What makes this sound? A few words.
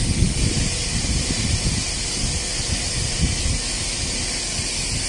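wind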